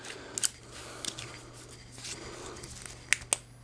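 Small LED flashlight being handled: faint rustling and light clicks as the battery goes in and the body is closed, then two sharp clicks close together near the end from its rear switch as the light is switched on.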